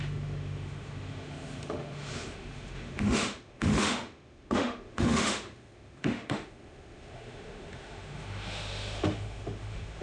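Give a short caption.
Claw hammer striking, driving nails into a wooden strip on a door frame, in several quick runs of sharp blows with pauses between. A low steady hum comes and goes in the pauses.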